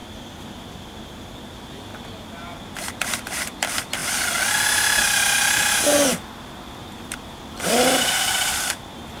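Cordless drill with a 1/8-inch bit drilling holes into a boat's deck edge: a few light clicks, then the motor runs for about two seconds and winds down in pitch, then a shorter run near the end that rises in pitch as it spins up.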